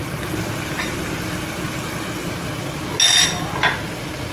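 A steady low hum, then about three seconds in a metal spoon clinks against the aluminium cooking pan with a brief ring, followed by a lighter second clink.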